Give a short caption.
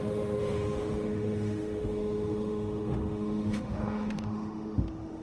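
Kawasaki 750 STS jet ski's two-stroke twin engine running hard as the craft carves turns on the water.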